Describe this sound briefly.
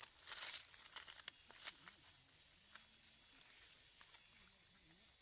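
Steady, high-pitched chorus of insects, the loudest sound throughout.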